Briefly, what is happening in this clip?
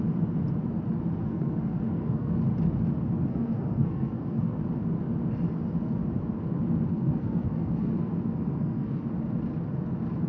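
Steady road and tyre noise heard inside the cabin of a 2014 Toyota Prius V cruising at about 32 mph. It is a low, even noise that eases off slightly over the stretch. The hybrid is running on its battery with the petrol engine off.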